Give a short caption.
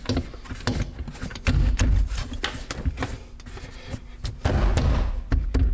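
Plastic interior trim panel being pushed and knocked into place by hand so its plastic clips seat in their holes: a run of irregular knocks and clicks, with three heavier stretches of repeated thumping.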